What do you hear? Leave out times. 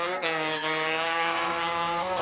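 Drag-racing motorcycle engine revving at the line.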